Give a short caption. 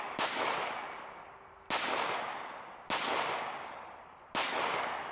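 Sphinx SDP Standard 9mm pistol fired one-handed at a steady slow-fire pace.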